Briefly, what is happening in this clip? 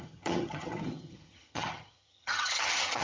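A microwave oven's sheet-metal outer cover being fitted and screwed down: irregular knocks, clunks and scrapes of metal, with a few short pauses.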